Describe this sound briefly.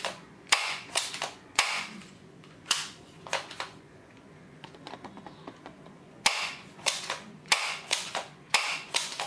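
Plastic toy guns being fired: a long series of sharp cracking shots, some single and some in quick runs.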